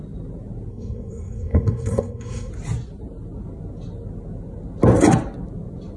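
Stainless steel bench scraper chopping down through bread dough onto the countertop: a few soft knocks about two seconds in, then a louder knock with a short scrape about five seconds in.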